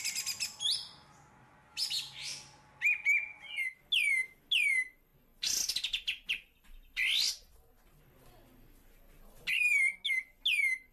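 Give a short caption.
Kapas tembak bulbul calling hard.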